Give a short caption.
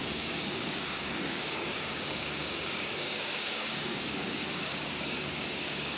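Karcher HD 9/20 200-bar high-pressure washer spraying: its water jet hisses steadily and loudly against plastic crates, with the machine running underneath.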